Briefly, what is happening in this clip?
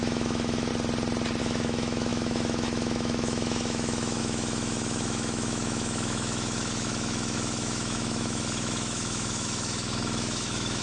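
Engine-driven homemade circular-saw sawmill running steadily while its big blade rips an old waru log into boards.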